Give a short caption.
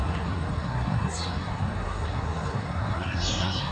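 A few short, high chirps from small songbirds over a steady low background rumble.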